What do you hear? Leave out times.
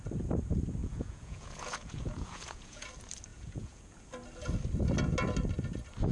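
Footsteps through wet salt-marsh grass and mud, with grass rustling and irregular low thumps.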